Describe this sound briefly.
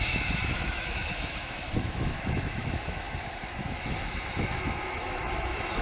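Boeing 757's Rolls-Royce RB211 turbofan engines running with the airliner on the ground, a steady jet whine over a heavy rumble.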